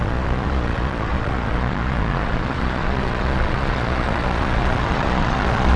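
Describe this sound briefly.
Steady street traffic noise.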